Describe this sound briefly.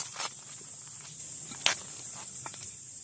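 Steady high-pitched chorus of insects.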